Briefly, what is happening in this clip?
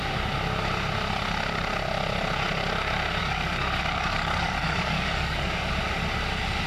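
Airbus H145 D3 helicopter hovering low, its five-blade main rotor, fenestron tail rotor and twin turboshaft engines running with a steady, loud, deep noise.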